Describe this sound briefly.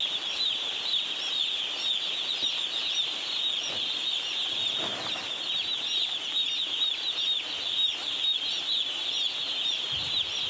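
A flock of hundreds of day-old chicks peeping together, a dense chorus of high-pitched cheeps.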